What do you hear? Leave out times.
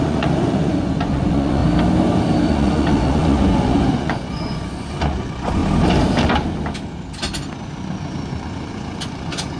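JCB backhoe loader's diesel engine running under load as the backhoe arm works, its pitch rising and falling a little.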